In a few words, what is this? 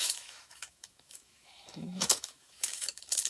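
paper packaging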